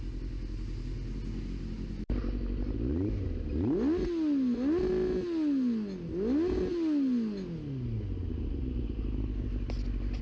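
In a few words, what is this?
motorcycle engine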